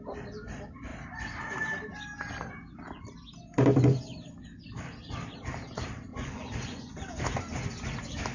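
Hands placing sliced eggplant pieces over fish in an aluminium pan, with soft handling clicks and rustles and one brief loud thump about three and a half seconds in. Chickens cluck in the background.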